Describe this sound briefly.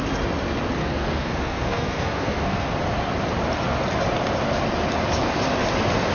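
Steady city traffic noise as a BYD battery-electric double-decker bus moves off among cars, with no engine note of its own standing out above the road noise.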